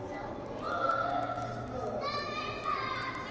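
Raised voices calling and shouting in a large echoing hall, with one long high-pitched shout in the second half, over a steady low hum.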